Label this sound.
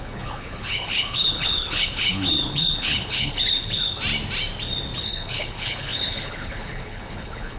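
songbird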